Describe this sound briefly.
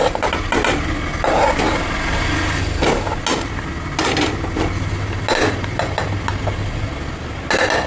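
Chunks of raw potato dropped by hand into an open aluminium pressure cooker, knocking and clattering against the metal pot.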